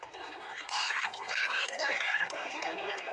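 A crowd of people talking and calling out over one another, starting a moment in, with a high voice rising and falling near the end.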